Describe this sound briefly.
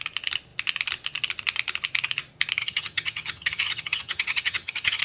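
Rapid, continuous typing on a Sunset80 mechanical keyboard with a polycarbonate plate, full foam dampening, stock unlubed Rama Duck switches and CRP C64 keycaps: a dense run of keystroke clacks.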